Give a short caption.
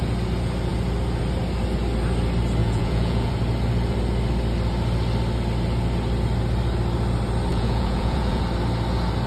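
Cessna 172's piston engine and propeller droning steadily, heard from inside the cockpit with wind noise, on final approach to land.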